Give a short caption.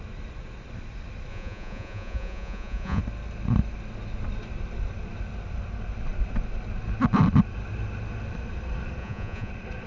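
Off-road buggy's engine running steadily as it drives over a rough dirt trail, with a few sharp knocks from bumps.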